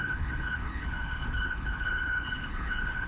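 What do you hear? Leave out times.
Low rumble of road traffic from the busy road below.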